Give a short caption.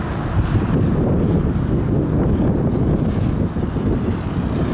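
Cessna 172 light aircraft flying low overhead.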